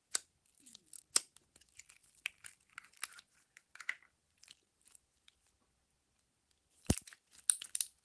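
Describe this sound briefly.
Glossy slime being squeezed and stretched by hand, giving a run of sticky crackles and small popping clicks.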